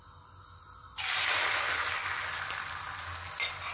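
Beaten egg with chopped onion poured into hot oil in a nonstick frying pan, sizzling suddenly about a second in. The sizzle is loudest at first and slowly eases, with a couple of sharp clicks near the end.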